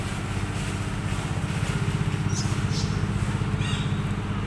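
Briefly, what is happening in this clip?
Steady low engine hum, like a motor vehicle idling nearby.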